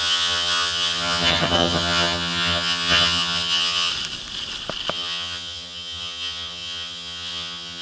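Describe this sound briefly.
Skis hissing and scraping over snow while being pulled along by a dog, with short rough scrapes throughout.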